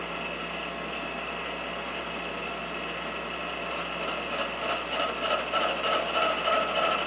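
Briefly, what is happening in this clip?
Vertical milling machine end mill cutting a hex flat into 4140 steel.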